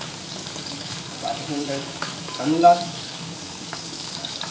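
Steady sizzling hiss of food cooking in a pot on the stove, with a few light clicks. A short voiced sound about three seconds in is the loudest moment.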